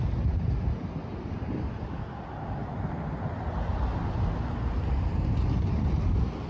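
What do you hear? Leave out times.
Street traffic on a wet multi-lane road.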